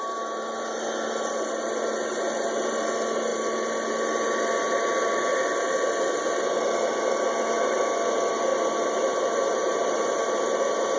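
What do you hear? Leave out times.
Hot-air popcorn popper switched on with green coffee beans in its chamber.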